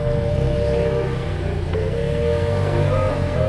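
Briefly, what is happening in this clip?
Wind on the microphone and road noise from a bicycle ride, with motor traffic passing.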